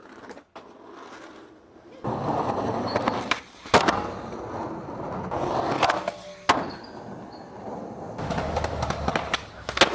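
Skateboard wheels rolling over pavement, with three sharp clacks of the board popping and landing a few seconds apart after a quieter start.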